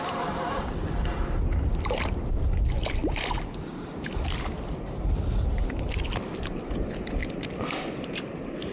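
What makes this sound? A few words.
fishing reel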